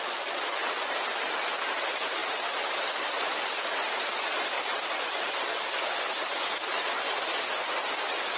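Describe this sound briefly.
Steady rain falling: an even hiss of countless small drops, unchanging in strength, mostly in the higher pitches with little low rumble.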